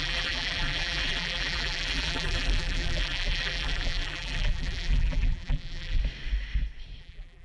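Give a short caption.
Skis hissing through powder snow on a fast downhill run, with wind buffeting the camera microphone in low gusts and a few sharp snow or pole knocks.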